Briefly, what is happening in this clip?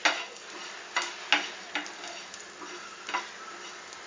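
Whole coriander seeds being dry-roasted in a nonstick pan and stirred with a spatula: repeated strokes of the spatula scraping the pan and seeds rattling against it, over a faint steady hiss.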